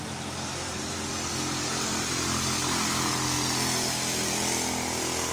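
A motor vehicle's engine running steadily, its hum growing louder about two seconds in and then holding.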